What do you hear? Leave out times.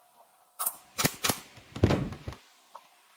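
A pneumatic brad nailer fires four sharp shots in quick succession, nailing pine seat slats to the chair frame. Before that, wooden slats knock and click lightly as they are shifted into place.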